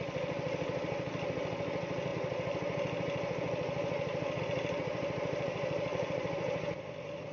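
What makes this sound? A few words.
boat engine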